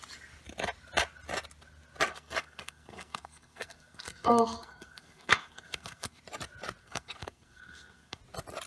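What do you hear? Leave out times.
A thin metal pick scraping and prying caked grease and grime from around a motorbike's front sprocket: irregular small scratches and clicks.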